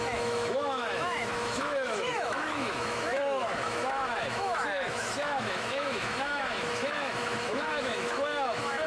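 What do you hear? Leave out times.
Two vacuum cleaners, a Shark Rotator Lift-Away and a competing upright, running at full suction with a steady high whine.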